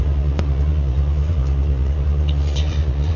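A steady low hum fills the room, with a few faint puffs as a small tobacco pipe is drawn on.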